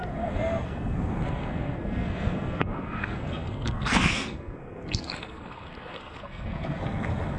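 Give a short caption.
Broken waves and chop splashing and sloshing over a GoPro held at water level by a paddling surfer, with wind buffeting the microphone.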